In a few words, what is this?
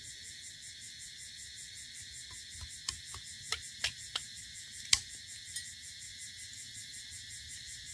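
insects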